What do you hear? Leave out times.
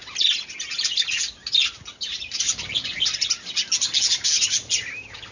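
A flock of budgerigars chattering.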